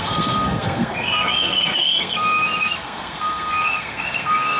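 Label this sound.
reversing alarm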